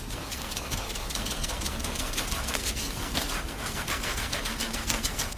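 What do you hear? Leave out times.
A kitchen knife scoring the crust of a baked sponge sheet on parchment paper: a faint run of quick clicks and scratches as the blade cuts shallow strips.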